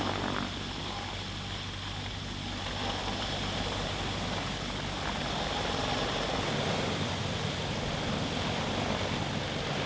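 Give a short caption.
CH-53K King Stallion heavy-lift helicopter running: steady rotor noise with a high, thin whine from its three turboshaft engines, as it hovers and flies off carrying an armored vehicle on a sling load.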